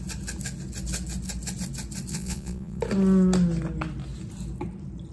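Red chili pepper flakes shaken from a spice shaker: a rapid, even rattle of about eight to nine shakes a second that stops a little before halfway. About a second later comes a brief vocal sound, falling in pitch, and then a single click.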